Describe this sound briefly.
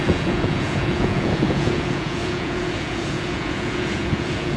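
Low-floor city trams running on street track: a steady rumble of wheels on rail with a steady hum from the running gear and motors.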